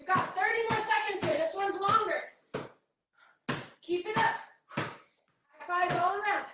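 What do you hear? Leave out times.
A voice talking in short phrases with brief pauses between them.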